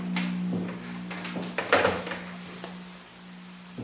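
Mitel 5312 plastic desk phone being turned back over and set down on a desk, with its handset laid back in the cradle: a few knocks and clatters, the loudest about two seconds in, over a steady low hum.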